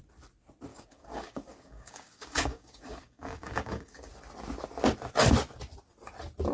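Handling of an open cardboard pizza box: the lid is folded back and the pizza is reached into, giving irregular rustles, creaks and taps, with a pair of louder knocks a little past the middle.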